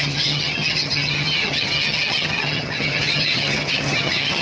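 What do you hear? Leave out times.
Many aviary finches chirping and twittering.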